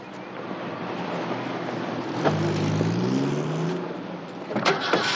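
A car engine speeding up as a car pulls away, growing louder over the first few seconds and rising in pitch. A couple of sharp knocks come near the end, followed by a hiss.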